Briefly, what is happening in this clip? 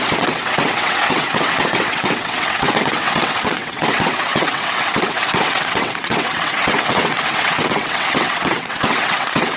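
Fireworks barrage.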